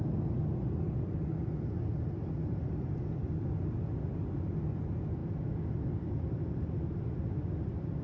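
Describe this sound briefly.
Steady cabin noise inside a Boeing 787 Dreamliner: a low, even rumble of its GEnx-1B engines and airflow, heard from a window seat behind the wing.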